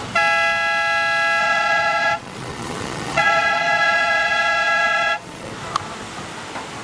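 Air horn blown twice, two long steady blasts about a second apart, each a two-note tone: the heat signal at a surf contest. Surf washes low underneath.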